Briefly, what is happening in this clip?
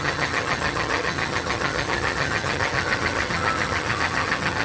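An engine runs steadily with a fast even pulsing, driving the hydraulics of a homemade tractor backhoe as its swing bracket is moved.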